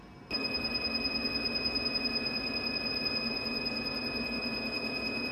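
Laser hair-removal machine beeping while its handpiece fires: a steady high-pitched tone that starts abruptly just under half a second in, with a fast flutter in loudness and a low hum under it.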